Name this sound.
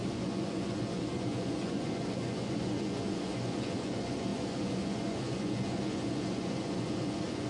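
machine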